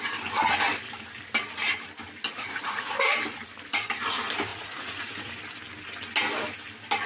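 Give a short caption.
A metal spatula stirs chicken frying in thick masala in an aluminium kadhai, scraping and knocking irregularly against the pan over the frying sizzle.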